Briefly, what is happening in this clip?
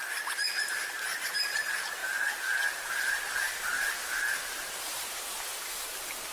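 Lakeside nature ambience: a steady soft water hiss with scattered small ticks.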